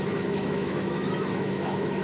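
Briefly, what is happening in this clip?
Washing machine spin-drying: a steady, even mechanical hum, with a few light clicks and rustles of a plastic bag being handled.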